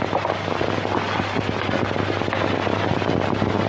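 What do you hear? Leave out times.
Irregular crackling and sharp clicks over a steady low hum, typical of an old 1960s film soundtrack.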